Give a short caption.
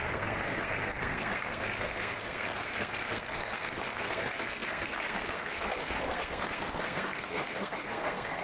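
Large football stadium crowd applauding steadily.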